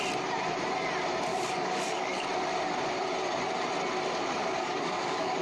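Cotton candy machine running with a steady whirring noise as its head spins out sugar floss. Voices of people around mix in, and there are a couple of brief rustles near the start and about one and a half seconds in.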